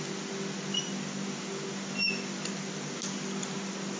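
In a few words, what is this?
fly tying bobbin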